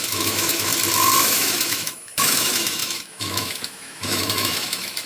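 Sewing machine stitching a folded hem along the edge of a cloth, running in about five spurts of half a second to two seconds with short stops between.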